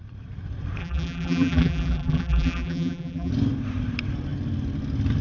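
Motorcycle engines running at low speed, growing louder about half a second in and then holding steady. A short crackle of noise comes right at the start.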